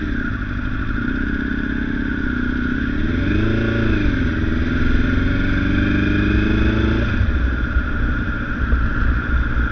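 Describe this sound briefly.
Honda CBR1000RR's inline-four engine running on the move.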